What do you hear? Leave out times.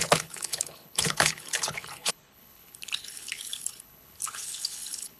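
Slime being squeezed, stretched and torn by hand: a fast, irregular run of sticky clicks, pops and crackles.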